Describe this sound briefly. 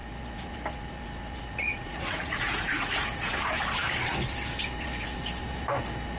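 Kitchenware clattering on a counter.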